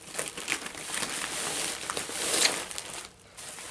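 A padded paper mailer and the plastic-wrapped contents inside it rustle as hands open the envelope and draw the contents out. The rustling comes in quick, irregular crackles, with a brief lull a little past three seconds in.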